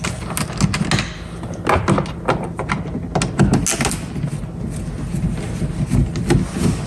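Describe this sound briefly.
Phillips screwdriver backing screws out of the plastic cup holder trim in a BMW E92 M3 dashboard: irregular small clicks and ticks.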